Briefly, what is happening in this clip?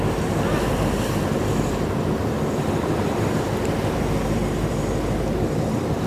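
Steady rush of churned sea water and wind buffeting the microphone from a boat under way while trolling, with the low drone of its engine underneath.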